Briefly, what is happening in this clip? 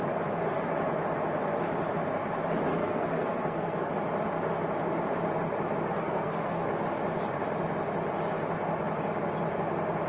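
KiHa 200 diesel railcar's engine heard from the seat directly above it inside the closed-window passenger cabin, running at a steady, unchanging pitch, with a few faint clicks over it.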